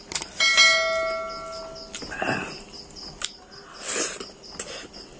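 A single bell-like metallic ring about half a second in, fading away over about a second and a half, over a steady background of chirping crickets.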